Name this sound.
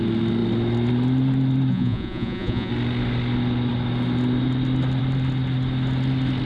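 UTV engine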